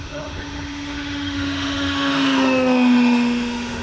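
Electric E-flite Pitts S-1S 850mm RC plane flying past: the whine of its motor and propeller swells to a peak about three seconds in, drops slightly in pitch as it passes, then fades.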